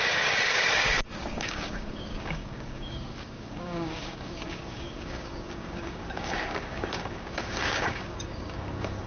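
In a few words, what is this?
spoon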